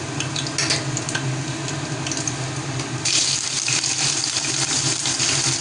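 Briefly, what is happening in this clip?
Chopped green chillies sizzling gently in hot oil in a kadai, with a few small clicks.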